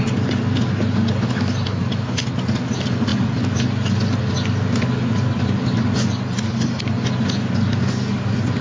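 A steady low engine-like drone, with scattered short sharp clicks and crunches from biting and chewing raw bitter melon.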